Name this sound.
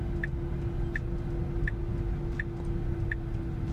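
car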